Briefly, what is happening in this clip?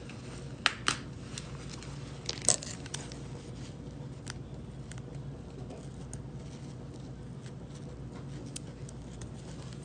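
Kitchen shears snipping through red cloth.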